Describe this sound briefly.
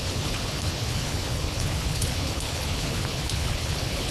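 Steady rain: a continuous, even hiss of falling drops.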